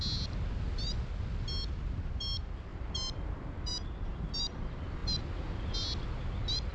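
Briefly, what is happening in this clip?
Paragliding variometer beeping in rising air.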